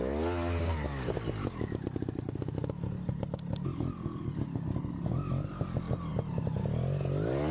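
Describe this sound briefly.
Vintage trials motorcycle engine running at low revs, blipped up and back down in short bursts several times.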